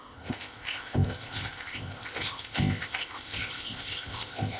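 Garlic and ground spices frying in butter in a saucepan, with a wooden spoon stirring and scraping them around the pan about twice a second over a faint sizzle.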